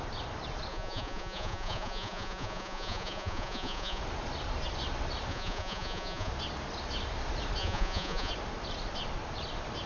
Emerald Dove Dr, Santa Clarita, CA, USA - Birds & Wind
From the backyard. A stereo mic and two mono mics mixed together.